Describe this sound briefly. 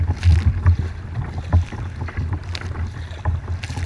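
Choppy water slapping and splashing against a kayak's bow at irregular moments, over a steady low rumble of wind buffeting the microphone.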